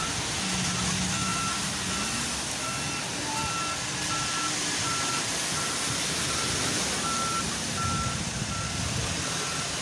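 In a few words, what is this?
reversing alarm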